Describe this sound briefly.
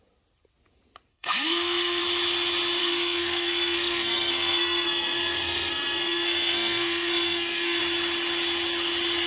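Cordless drill spinning a wire brush wheel around the threads of a brake caliper bracket bolt clamped in a bench vise, scrubbing the threads clean.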